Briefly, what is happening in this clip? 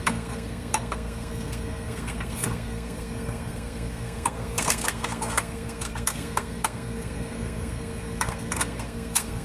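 Machinery running with a steady hum made of several constant tones and a strong low rumble, with scattered light clicks and knocks over it.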